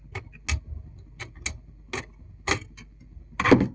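Screwdriver tip clicking and tapping against a screw and the steel chassis of a satellite receiver as a screw is worked into place: about ten sharp, irregular metal clicks, with a longer, louder rattle a little under three and a half seconds in.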